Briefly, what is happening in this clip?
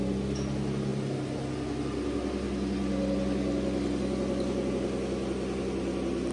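2017 Nissan Maxima's 3.5-litre V6 idling steadily through its exhausts after a cold start, having sat unstarted for three days.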